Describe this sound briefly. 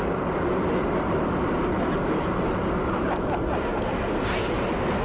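Vintage IRT Lo-V subway car running through the tunnel, heard from inside the car: a loud, steady rumble of wheels on rail with a few clicks over the rail joints and faint brief squeals.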